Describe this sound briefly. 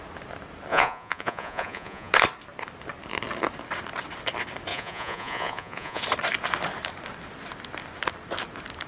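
Packaging handled by hand: a small cardboard box opened and a foil battery pouch crinkling as it is pulled out and turned over.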